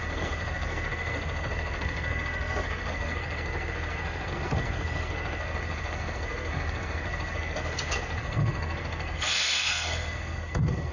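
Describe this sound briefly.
Rear-loader garbage truck idling with a steady high whine over the engine hum. Trash bags and a cart thump into the hopper.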